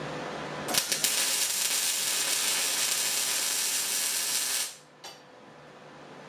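MIG welder arc running steadily for about four seconds while welding a nut onto a steel plate. It starts with a few sharp sputters about half a second in and cuts off abruptly.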